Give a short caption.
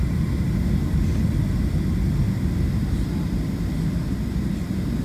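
Cabin noise inside a Boeing 737 on final approach: a steady low rumble with a faint steady whine.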